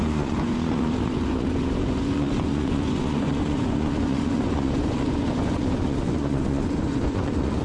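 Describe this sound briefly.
Briggs & Stratton LO206 single-cylinder four-stroke kart engine running at race speed, its pitch climbing along the straights and falling with the throttle for corners.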